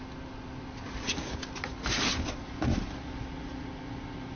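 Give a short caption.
A Shih Tzu scrambling out of a cardboard box.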